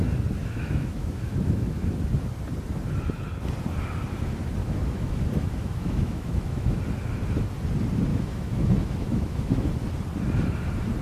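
Wind buffeting the microphone: a rough low rumble that rises and falls in gusts.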